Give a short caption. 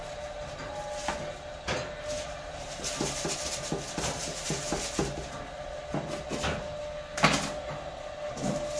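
Knife carving whole roast lamb on a wooden cutting board.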